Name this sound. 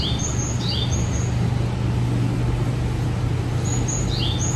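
bird call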